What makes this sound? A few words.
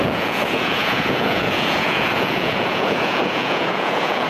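jet engine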